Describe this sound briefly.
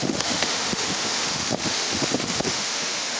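Steady rush of ocean surf washing against the rocks below the cliff, with faint scattered voices.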